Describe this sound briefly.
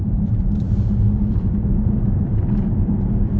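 Cabin sound of a 2014 Audi S6 Avant with its 4.0 TFSI twin-turbo V8 cruising gently and easing off: a steady low engine drone under tyre and road rumble.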